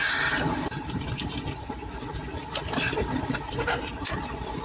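Long-handled socket wrench working a cylinder head bolt on the crane's engine: a short rasping noise in the first second, then scattered sharp metallic clicks and clinks of the tool.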